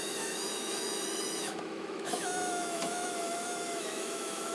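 Power window motor and newly fitted regulator in an Audi A3 8P driver's door raising the glass, with a steady whine. It runs in two stretches with a short break about two seconds in. The motor runs smoothly and nice and fast: the new regulator is working freely.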